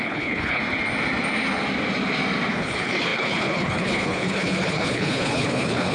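Twin-engine jet airliner flying low overhead: a steady engine rush with a high whine, slowly growing louder as it comes nearer.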